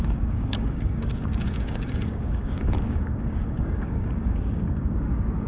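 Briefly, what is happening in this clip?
Wind buffeting the microphone, a steady low rumble, with scattered handling clicks.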